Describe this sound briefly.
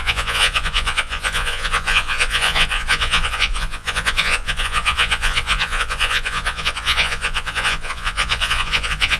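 Continuous typing on an Archon AK87 hot-swap mechanical keyboard fitted with unlubed Everglide Red 67g linear switches with switch films and Leopold white PBT keycaps: a dense, steady stream of keystrokes at a normal typing pace.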